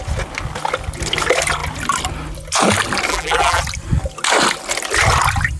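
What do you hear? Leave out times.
Water being bailed by hand out of a leaking wooden boat: scoops of water are splashed out of the hull over and over.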